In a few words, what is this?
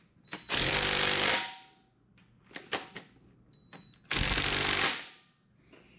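impact driver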